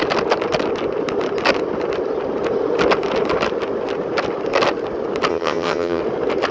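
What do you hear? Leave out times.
Lime rental electric kick scooter riding over city pavement, with dense rattling and clicking throughout.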